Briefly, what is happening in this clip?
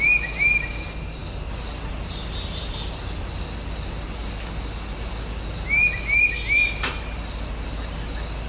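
Steady chirring of insects such as crickets, with a regular pulsed chirp.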